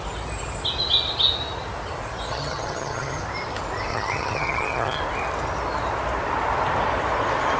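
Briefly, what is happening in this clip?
Steady traffic noise from a dual carriageway bridge.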